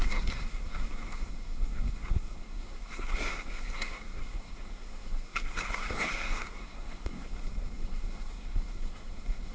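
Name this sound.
fish splashing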